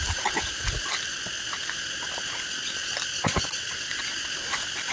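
Steady insect chorus holding several high pitches at once, with scattered faint clicks and crackles, the sharpest about three and a half seconds in.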